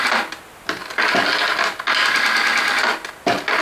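Rotary telephone dial being turned and let spin back, over and over: each return is a quick run of rapid clicks, short for some digits and about a second long for one, as a number is dialed digit after digit.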